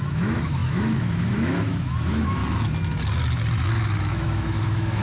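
Monster truck engines revving, with several quick rising blips of the throttle in the first couple of seconds, then running more steadily at a held pitch.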